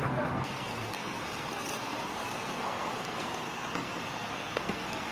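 Steady rushing background noise, with its character shifting a little over half a second in.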